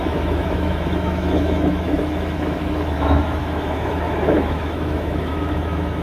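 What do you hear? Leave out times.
Case IH 9280 four-wheel-drive tractor's 375-horsepower diesel engine running steadily as the tractor drives slowly.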